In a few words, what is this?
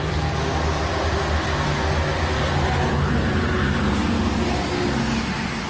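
road traffic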